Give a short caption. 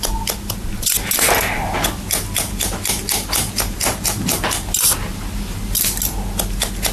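Hairdressing scissors snipping into wet hair.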